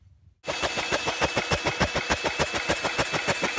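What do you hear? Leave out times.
Cordless drill spinning over an 8 hp Briggs & Stratton single-cylinder engine with its spark plug out, for a spark test, giving a fast, even pulse with each turn.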